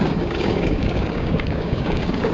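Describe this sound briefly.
Mountain bike riding over a stone-paved trail: wind buffeting the camera microphone and the tyres running over the stones, with scattered clicks and rattles from the bike.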